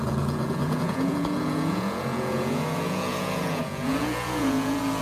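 Drag-race engines revving hard at the starting line, their pitch rising and falling again and again, while one car spins its rear tyres in a smoky burnout.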